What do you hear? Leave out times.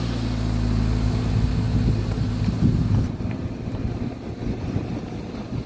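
Car on the move: engine running with road and wind noise.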